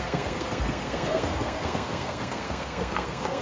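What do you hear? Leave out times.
Several children kicking their legs in pool water while holding the edge: a steady, continuous splashing and churning of water.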